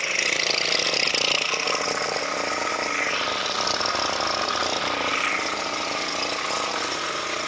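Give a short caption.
Kisankraft power weeder's single-cylinder diesel engine running steadily after a full repair and timing setting.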